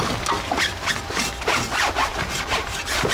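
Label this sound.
vacuum cleaner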